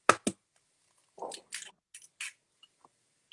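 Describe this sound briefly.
A string of short, sharp clicks and knocks with silent gaps between.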